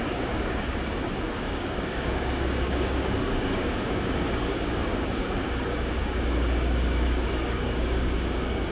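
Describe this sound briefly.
KTM 61 Class diesel multiple unit running past, a continuous rumble of diesel engines and wheels on the track.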